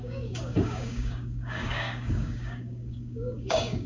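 A plastic practice golf ball tossed at a plastic cup on carpet: a sharp light knock about a second in, then a louder sharp knock near the end as the ball strikes the cup and tips it over.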